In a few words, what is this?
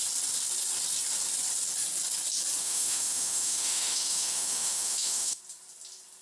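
shower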